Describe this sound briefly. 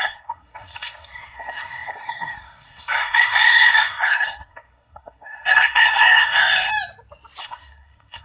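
Gamefowl roosters crowing.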